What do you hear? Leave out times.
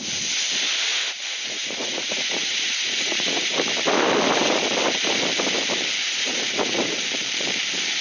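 Homemade sugar rocket motor burning on a thrust-test stand: a steady, loud hiss that makes a long but weak burn.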